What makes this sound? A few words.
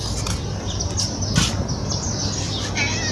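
animal call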